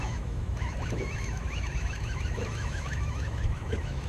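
Baitcasting reel being cranked to wind in a hooked fish, with a steady low wind rumble on the microphone.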